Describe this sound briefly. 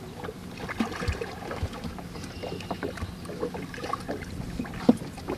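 Light water splashing as a large flathead catfish is slipped back over the side of a metal fishing boat.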